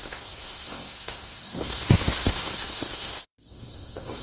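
Diced potatoes sizzling loudly in hot mustard oil in an iron kadai, with a few knocks as pieces drop into the pan. The sound cuts out briefly about three and a half seconds in, then the sizzling goes on more quietly.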